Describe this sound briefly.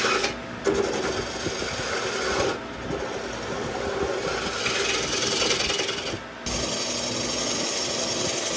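Bowl gouge cutting the outside of a spinning maple bowl on a wood lathe: a steady scraping hiss of shavings over the lathe's running hum.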